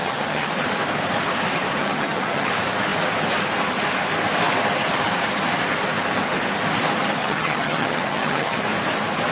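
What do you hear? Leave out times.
Sikorsky S-61 helicopter's twin turboshaft engines and rotors running on the deck before lift-off: a steady high-pitched turbine whine over a constant rush of rotor and engine noise.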